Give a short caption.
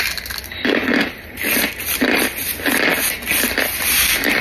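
Dry, crumbly white chunks crunching as they are bitten, chewed and broken apart, with a crinkle of plastic.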